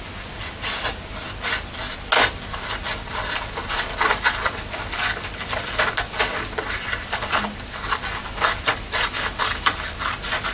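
Scissors cutting a folded sheet of colour paper along its crease: a run of irregular snips and paper rustles, with one louder snap about two seconds in.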